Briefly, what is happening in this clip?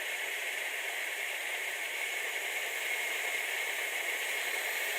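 Steady hiss of a homemade used-oil stove's burner flame under a lidded pot of water being heated.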